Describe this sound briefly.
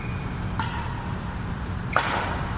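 Badminton rally.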